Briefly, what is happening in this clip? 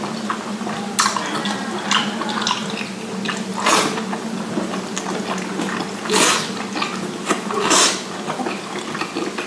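Close-up mouth sounds of eating cooked octopus tentacles in a spicy sauce: wet biting, sucking and chewing.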